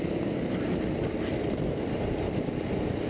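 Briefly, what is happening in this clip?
Racing go-kart engine recorded from onboard the kart, running hard with its pitch repeatedly rising and falling as the throttle is lifted and reapplied through the corners, over a steady low rumble.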